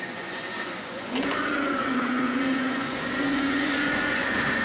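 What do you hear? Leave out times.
Mazda Protegé's four-cylinder engine pulling away and accelerating, heard from inside the car.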